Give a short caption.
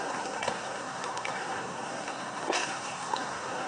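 Footsteps through forest undergrowth, with sharp snaps of twigs and sticks underfoot.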